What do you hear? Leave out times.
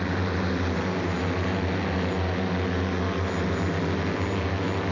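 Loud, steady drone of the electric motors and propellers of a one-seat EMAV multirotor eVTOL in flight, heard from close by on the aircraft.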